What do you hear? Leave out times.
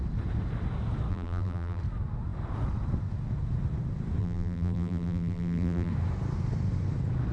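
A motor running steadily with a low rumble, with wind buffeting the microphone.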